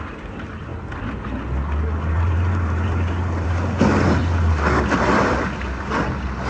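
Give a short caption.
Small boat's motor running with a steady low hum while the hull breaks through thin ice, the ice crackling and crunching against it in a dense stream of small cracks.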